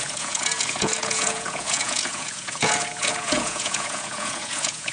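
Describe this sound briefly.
Wet, gritty brown dirt being squeezed and crumbled by hand in a basin of foamy water: water sloshing and splashing, mixed with the crunch and crackle of grit breaking apart.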